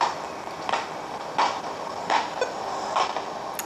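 A basketball being dribbled, five even bounces about two thirds of a second apart, heard through the baby monitor's speaker from its outdoor camera.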